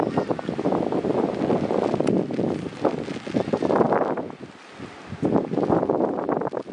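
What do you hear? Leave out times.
Leafy branches and grass rustling in short, uneven surges, mixed with wind noise.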